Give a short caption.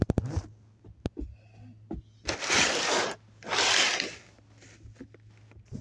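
Rustling and handling noise.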